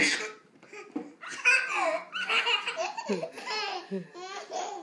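Two babies laughing together in a string of short bursts, loudest right at the start.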